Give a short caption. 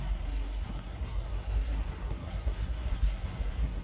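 Small car's engine running and road noise heard from inside the cabin while driving along.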